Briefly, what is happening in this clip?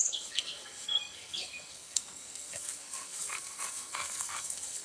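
A wheelbarrow carrying a boxer dog being pushed over grass, its wheel and frame rattling and clicking.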